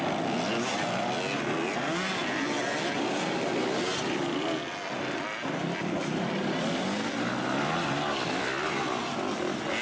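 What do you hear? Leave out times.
Several dirt-bike engines revving at once under load on a steep hill climb, their overlapping pitches rising and falling constantly, with voices mixed in.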